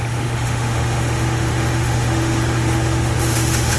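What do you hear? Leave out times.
Commercial gas wok burner running steadily under a carbon-steel wok, with frying sizzle.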